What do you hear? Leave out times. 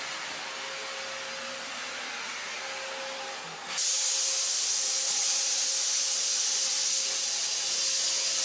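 Enrich Fogger C150 PLUS electric fine-mist fogger running: the steady rush of its blower motor with a constant whine.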